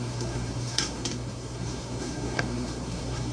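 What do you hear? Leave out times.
Sparse small clicks and scrapes of a pointed hand tool poking through tape on a plastic light switch plate, over a steady low hum.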